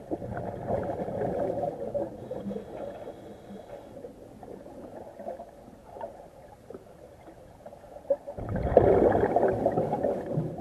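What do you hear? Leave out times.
Underwater bubbling and gurgling of a diver's exhaled breathing gas, heard through an underwater microphone.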